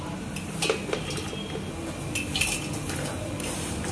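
A few light clinks and scrapes of a metal spoon against the pressure cooker pot as cooked rice is spooned in for layering a biryani.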